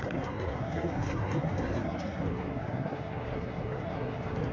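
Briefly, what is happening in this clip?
Steady rumble and travel noise of a moving vehicle heard from inside it.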